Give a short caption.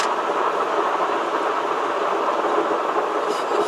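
Steady road and wind noise heard inside a moving car's cabin, with a few faint ticks.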